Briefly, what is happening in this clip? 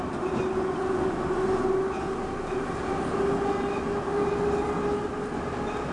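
Moscow Metro train heard from inside the carriage, running through the tunnel with a steady roar of wheels on rails.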